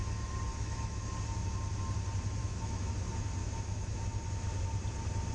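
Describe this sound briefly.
Norfolk Southern wood chip freight train rolling along the loop: a steady, loud rumble from the train.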